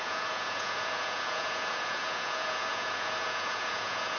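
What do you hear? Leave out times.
Hot air gun blowing steadily, with a steady whine from its fan motor, heating a car roof's paint so that it blisters for stripping.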